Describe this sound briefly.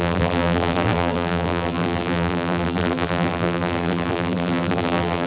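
Steady wind and sea waves on open water.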